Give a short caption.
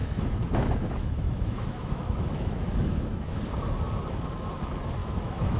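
Strong wind buffeting the microphone: a loud, dense low rumble that rises and falls with the gusts.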